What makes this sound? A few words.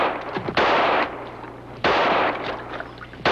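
gunshot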